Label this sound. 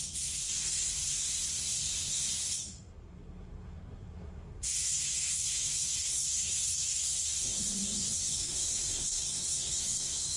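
spray gun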